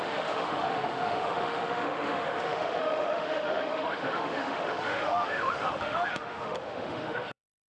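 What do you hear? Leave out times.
Several speedway race car engines running hard as cars lap a dirt oval, their pitch rising and falling as they pass.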